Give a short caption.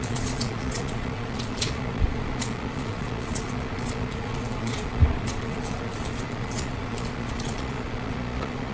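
Light clicks and rustles of a trading card being handled and slid into clear plastic sleeves, scattered irregularly, over a steady low electrical hum.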